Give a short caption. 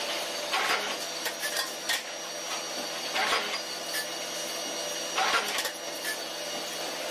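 Steady hum of shop machinery, likely the press brake's hydraulics running.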